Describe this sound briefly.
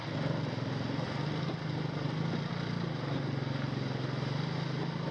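Motorcycle engine running steadily at low speed, heard from the rider's seat as it crosses a stream on the road.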